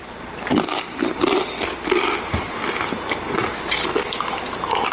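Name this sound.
pancake shell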